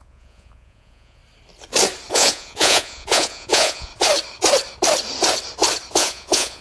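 A person's voice making short, breathy bursts, about two a second, starting about one and a half seconds in and keeping an even rhythm.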